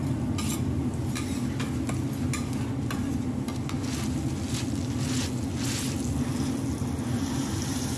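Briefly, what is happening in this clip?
Oil sizzling steadily on a flat-top teppanyaki griddle as minced fat and garlic fry in it, with metal spatulas scraping and clicking on the steel plate now and then.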